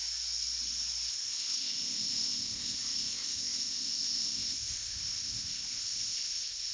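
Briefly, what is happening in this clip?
Kitchen faucet running steadily, water splashing into the sink.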